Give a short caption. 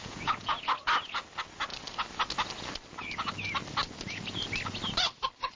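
Chickens clucking in short repeated calls.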